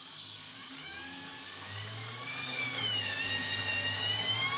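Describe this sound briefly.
Cordless drill driver driving screws into the wall to fix a metal pipe clamp over PVC conduit.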